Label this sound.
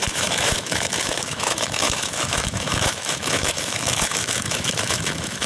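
plastic wrapper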